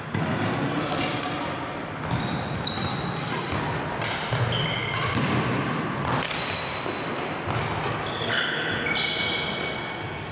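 Badminton play on a wooden sports-hall floor: sharp racket strikes on shuttlecocks and many short, high squeaks of players' shoes, echoing in the large hall.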